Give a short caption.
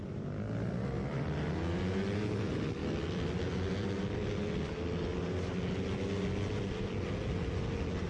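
Suzuki motorcycle engine running hard at high speed under heavy wind rush.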